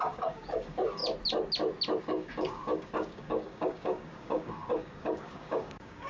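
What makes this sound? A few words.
chicken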